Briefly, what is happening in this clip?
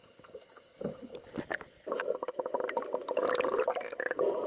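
Underwater sound picked up by the camera: irregular sharp clicks and knocks over a steady low hum.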